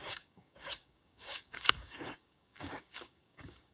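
Hand brush sweeping straw debris off the roof surface in short scratchy strokes, about two a second.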